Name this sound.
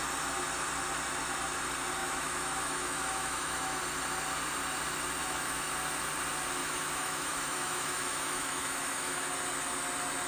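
milling machine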